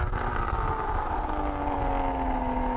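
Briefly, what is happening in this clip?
Porsche 981 flat-six through a Soul Performance valved exhaust, driven hard: the engine note climbs under throttle and drops sharply at each lift or gear change, several times over, with a brighter, harder edge in the loudest pulls.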